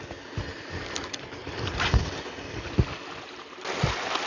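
Seawater sloshing and lapping at the shore, with wind on the microphone and a few low thumps.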